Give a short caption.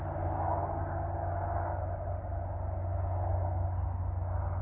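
Steady outdoor background noise.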